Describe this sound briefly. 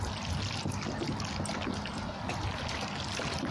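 Choppy lake water lapping at the shore, a steady wash broken by small irregular slaps and trickles.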